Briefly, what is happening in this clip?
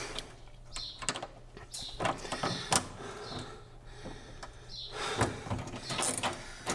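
Scattered clicks, knocks and rattles of hands and tools handling a heater box under a truck's dashboard while it is being fitted to the firewall.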